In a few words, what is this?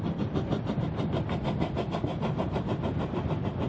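steam locomotive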